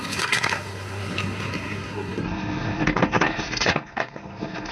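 Car tyre rolling over and crushing a plastic toy: sharp cracks and crunches, a few scattered at first, then a quick cluster of louder ones about three seconds in.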